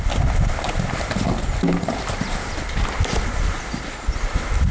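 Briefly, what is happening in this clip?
Hoofbeats of a ridden horse trotting and cantering on a sand arena surface.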